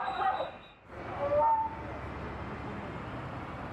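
Street traffic noise, steady after a short dip about a second in, with a brief horn toot stepping up in pitch shortly after.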